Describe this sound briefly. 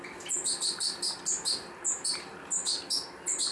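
European goldfinches singing: a steady stream of quick, high twittering chirps and trills.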